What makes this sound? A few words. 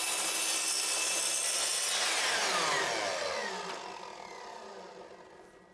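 miter saw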